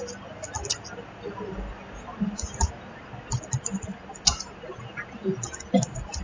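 Computer keyboard being typed on, faint: scattered keystrokes in short irregular runs.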